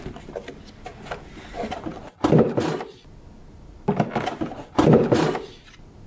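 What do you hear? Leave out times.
Cardboard toy box with a clear plastic window being handled and opened: rustling and scraping of cardboard and plastic packaging in several short bursts.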